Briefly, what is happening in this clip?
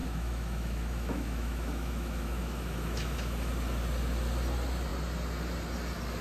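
2009 Hyundai R170W-7A wheeled excavator's diesel engine running under hydraulic load as the boom, arm and bucket are worked and the upper structure slews, a steady low drone.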